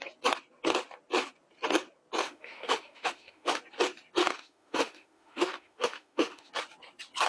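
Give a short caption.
Close-miked eating of an ice cream cup topped with chocolate pieces.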